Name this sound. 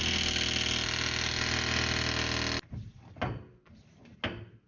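hammer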